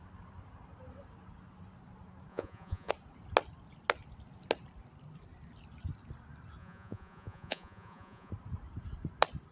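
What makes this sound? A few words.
hammer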